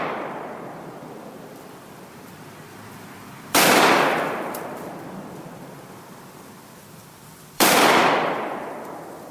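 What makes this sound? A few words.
pistol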